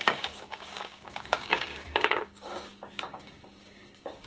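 Handling noise from flat-pack furniture assembly: paper instruction sheets rustling and wooden table parts knocking and clattering, in several short bursts.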